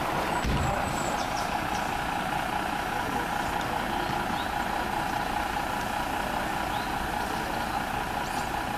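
Diesel engines of parked fire engines running steadily, with one loud thump about half a second in.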